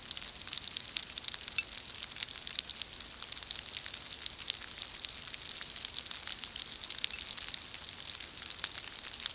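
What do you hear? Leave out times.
Steady rain: a dense, even pattering crackle of many small drops.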